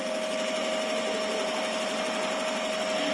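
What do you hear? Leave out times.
Steady mechanical hum with a constant mid-pitched tone over an even hiss, unchanging throughout: machinery running in a small room.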